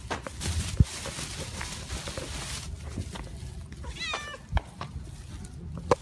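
A stray cat meowing: one short call a little past the middle, with a few sharp taps around it.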